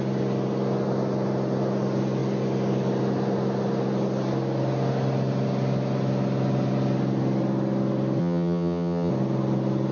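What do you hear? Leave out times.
Cirrus SR20 single-engine piston aircraft's engine and propeller running at a steady drone, with slight shifts in pitch a couple of times.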